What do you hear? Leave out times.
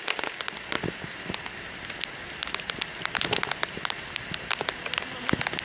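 Scattered light ticks and crackles coming in irregular clusters, with a few short high chirps now and then.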